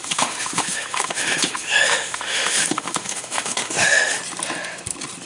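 Irregular clicks and scrapes of a GFCI receptacle and its stiff wires being pushed by hand back into the electrical wall box.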